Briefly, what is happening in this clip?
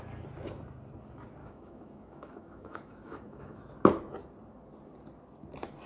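Hands handling a cardboard product box.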